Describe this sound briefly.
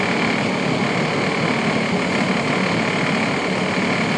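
PATCO Speedline rapid-transit train running at speed: a steady rumble of wheels on rail, with a low hum and a high whine held level throughout.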